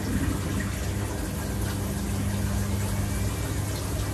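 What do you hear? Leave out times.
Water running steadily from a tap into a container.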